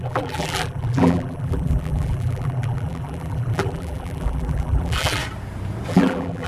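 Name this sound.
shovel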